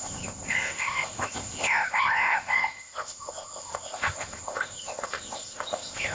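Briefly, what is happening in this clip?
Wild chickens clucking and roosters crowing.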